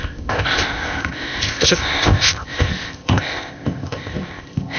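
Footsteps climbing wooden deck stairs, a series of irregular hollow knocks, with the rustle of a backpack and clothing.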